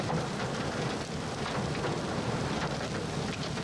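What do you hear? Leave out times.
Heavy thunderstorm rain pouring down in a steady hiss.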